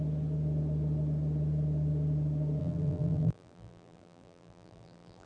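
A loud, steady low droning tone with several overtones, held without change and cutting off suddenly about three seconds in. After it there is only faint outdoor background with a few faint high chirps.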